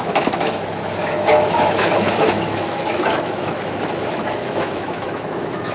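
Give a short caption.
Birds calling.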